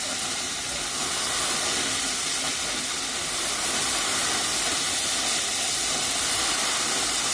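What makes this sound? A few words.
engine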